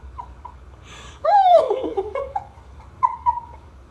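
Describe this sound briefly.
A woman's fit of laughter, partly stifled behind her hand: short breathy gasps and squeaks.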